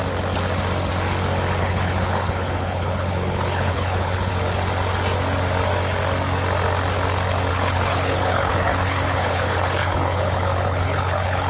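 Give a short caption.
Small floatplane's propeller engine running steadily as it taxis on the water, slowly growing louder.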